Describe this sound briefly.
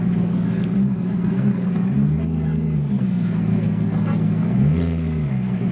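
Alfa Romeo Disco Volante's V8 engine idling steadily.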